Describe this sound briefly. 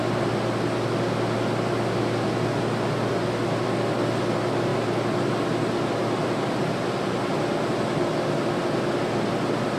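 Steady hum and rush of air-conditioning and ventilation inside a stationary airport people-mover car.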